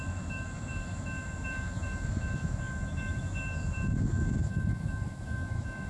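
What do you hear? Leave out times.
Freight train rolling past as its rear EMD diesel locomotives go by, the rumble of the train fading as it moves away.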